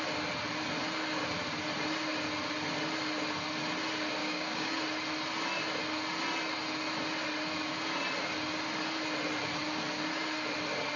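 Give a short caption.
Electric hand mixer running steadily, its beaters whipping egg yolks and sugar in a bowl, with a motor hum that wavers slightly in pitch.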